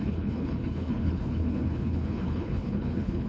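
A steady low rumble of background noise, even throughout, with no distinct event standing out.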